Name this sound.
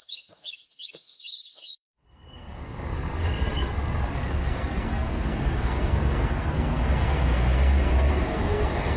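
traffic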